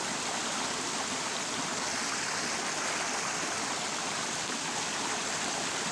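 Shallow mountain creek rushing and splashing steadily over rocks and boulders.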